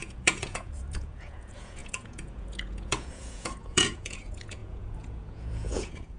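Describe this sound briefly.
Close-miked chewing of instant noodles, with many short sharp clicks and a few brief noisy sounds scattered through.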